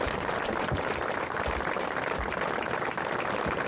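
A crowd applauding, many hands clapping at an even level.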